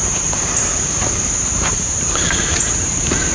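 A steady, high-pitched insect trill, with a few faint crackles and pops from a small fire of pine needles and sticks burning in a steel fire can.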